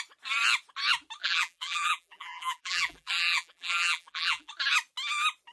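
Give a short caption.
Chimpanzee calls.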